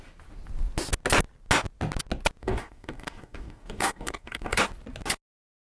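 Finishing nails being driven into the cabinet's side panel: a series of sharp, irregularly spaced clacks, which cut off abruptly near the end.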